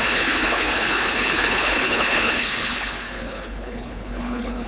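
Alstom Prima H3 hybrid shunting locomotive working with freight wagons: a loud, steady rushing noise with a high whine, which drops away sharply about three seconds in, leaving quieter running.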